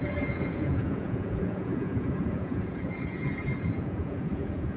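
Steady road and engine rumble inside a moving vehicle at highway speed, with a faint high whine twice.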